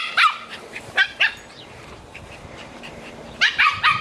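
Small poodle giving short, high-pitched play barks in quick groups: two at the start, two about a second in, and three near the end, each yap falling in pitch.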